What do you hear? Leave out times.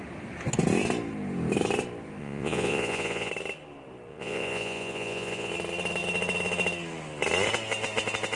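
Suzuki Satria 120 two-stroke single-cylinder engine revving through a 'standar racing' aftermarket exhaust, a stock-shape expansion chamber with a chrome silencer.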